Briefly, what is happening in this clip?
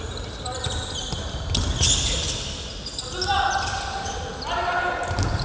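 A basketball bouncing on a hardwood gym floor during play.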